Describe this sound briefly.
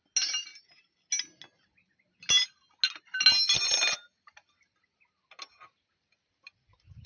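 Metal hand tools clinking and scraping against steel parts of a bulldozer's final drive hub: scattered light clicks.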